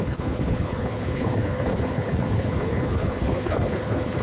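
Mercury 40 hp speedboat engine running under way, a steady whine over a dense rumble of wind buffeting the microphone and water rushing past the hull.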